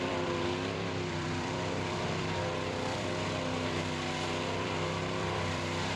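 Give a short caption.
Mud-bogging pickup truck engine held at high revs, its pitch wavering up and down as the truck plows through a deep mud pit, over a steady wash of splashing mud and water.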